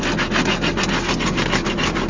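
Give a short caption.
Pizza cutter being worked back and forth through a pizza, scraping against the cardboard pizza box underneath in a steady run of rough strokes.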